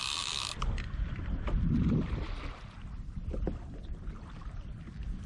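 Two short bursts of two-way radio squelch static, each switching on and off abruptly, one at the start and one near the end, over low water noise around the kayak.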